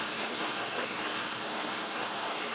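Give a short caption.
Steady hiss of rain falling on a large crowd walking under umbrellas.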